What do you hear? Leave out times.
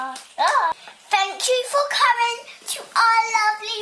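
A young child's high voice vocalizing without words.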